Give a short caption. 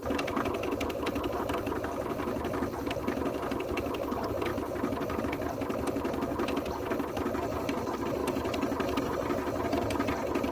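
3D printer's stepper motors, at 1/32 microstepping, driving the x/y axes through multi-start leadscrews at high speed. The print head shuttles fast through infill, giving a rapid buzzing, sewing-machine-like chatter.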